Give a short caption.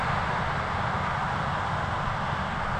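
John Deere S780 combine harvesting corn with a 16-row chopping corn head while unloading into a grain cart pulled by a tractor alongside.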